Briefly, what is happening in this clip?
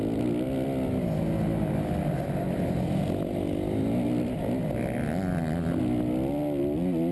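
Dirt bike engine running hard under load, its pitch rising and falling over and over as the throttle opens and closes and the gears change.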